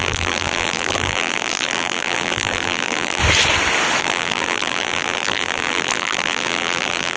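Steady rush of flowing river water, with scattered short crunches and splashes of footsteps on wet, stony ground; the loudest comes about three and a half seconds in.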